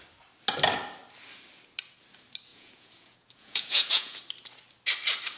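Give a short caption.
Metal bar clamps being handled and fitted onto a glued-up wooden board.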